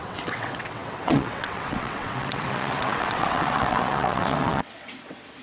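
A car door shuts with a single sharp thump about a second in, followed by street traffic noise that grows louder and then cuts off suddenly near the end, leaving a much quieter room.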